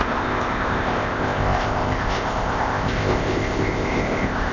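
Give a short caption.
Military Humvee's diesel V8 running as the vehicle is driven, heard from on board, with loud steady road noise.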